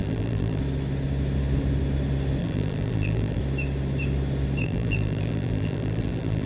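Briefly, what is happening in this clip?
Parked refrigerated tractor-trailer running with a steady low diesel drone.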